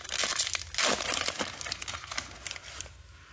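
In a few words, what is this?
foil wrapper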